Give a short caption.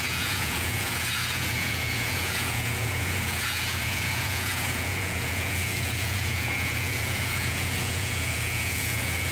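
Self-serve car wash high-pressure wand spraying water onto a car: a steady hiss of spray over a constant low hum, with a few brief louder flares of hiss.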